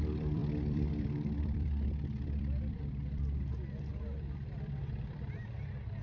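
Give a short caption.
Beechcraft E.18S's twin Pratt & Whitney R-985 nine-cylinder radial engines at takeoff power as the aircraft rolls down the runway and lifts off.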